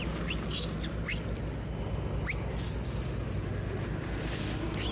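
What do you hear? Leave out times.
Long-tailed macaques squealing over food.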